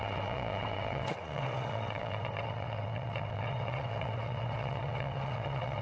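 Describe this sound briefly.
Internal combustion engine and drivetrain of a two-foot gauge geared locomotive running under way, heard from beneath the frame beside the driveshaft.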